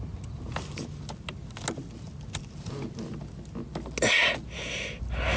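Small plastic and metal clicks and rattles of a Honda Accord's transmission shifter cable end being worked at the shift box by hand, with a louder rustle about three and a half seconds in. The cable does not come free; its strong spring lock holds it.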